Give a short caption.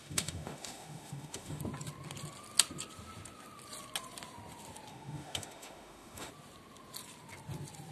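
Fingers pressing and poking clear glitter slime, making small sticky clicks and pops.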